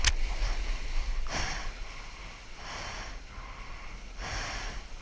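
Water rushing and splashing around a surfboard in small breaking whitewater, with a low rumble of wind on the microphone. A sharp click comes near the start, and the splashing surges about every second and a half.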